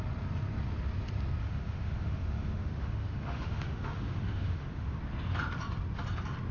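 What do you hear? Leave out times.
Road traffic of cars, tuk-tuks and motorbikes passing, heard as a steady low rumble.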